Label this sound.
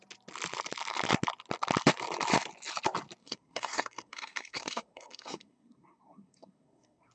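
card pack wrapper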